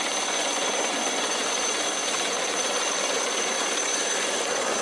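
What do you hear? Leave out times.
HAL Chetak (Alouette III-type) helicopter coming in low: a steady high turbine whine over the rotor noise, growing gradually louder as it nears.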